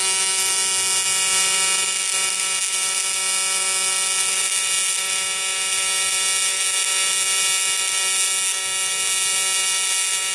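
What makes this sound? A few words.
welding arc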